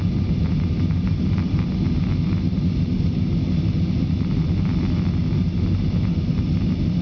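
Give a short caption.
Steady cabin noise inside an Airbus A320-family airliner climbing after takeoff: a continuous low rumble of the engines at climb power and the airflow over the fuselage, heard from a seat over the wing.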